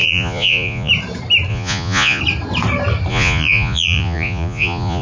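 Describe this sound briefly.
Fourteen-day-old baby chicks peeping.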